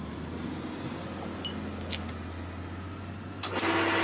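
A 1960s Craftsman horizontal metal-cutting bandsaw runs with a steady low hum while its blade is lowered, with a couple of light clicks. About three and a half seconds in, the blade bites into the steel workpiece and the sound jumps much louder: a steady cutting hiss with a held tone.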